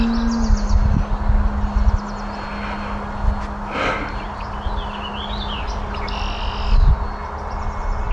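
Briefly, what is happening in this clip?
Distant electric motor and propeller of a Carbon-Z Cessna RC plane humming steadily in flight at about half throttle.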